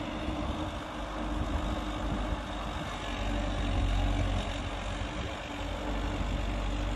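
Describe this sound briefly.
Diesel engines of heavy earthmoving machinery running steadily: a continuous low rumble with a steady drone, from an excavator working and loading a dump truck.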